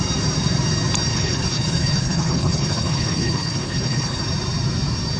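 Steady low rumble with a steady high-pitched whine over it, cutting out completely for about half a second just after the start.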